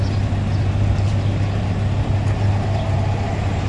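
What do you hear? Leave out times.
Motor vehicle running: a steady low engine drone with road noise that holds unchanged.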